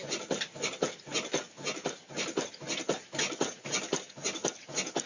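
Old Ruston Hornsby stationary engine running, its mechanism giving a steady, even knocking of about five beats a second.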